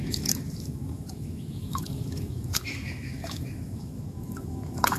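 Lake water dripping and sloshing softly around an angler wading in it as he casts and raises a fishing pole, with a few small clicks over a steady low rumble.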